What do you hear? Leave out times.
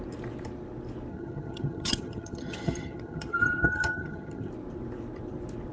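Small metal clicks from needle-nose pliers being worked on a bent wire.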